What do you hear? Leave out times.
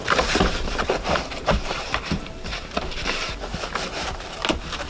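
Moulded car floor carpet being pushed and smoothed down onto a bare metal floor pan.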